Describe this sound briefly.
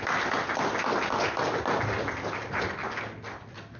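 Audience applauding, with a few sharp individual claps standing out.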